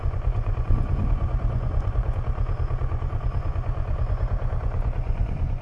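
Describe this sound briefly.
Kawasaki Versys 650's parallel-twin engine idling steadily.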